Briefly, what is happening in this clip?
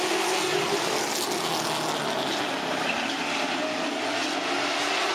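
A pack of late model stock cars racing past on a short oval, their V8 engines blending into one loud drone.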